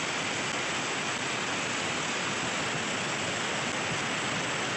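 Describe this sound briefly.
Angle grinder with a sanding disc running steadily as it sands the edges of a wooden picture frame.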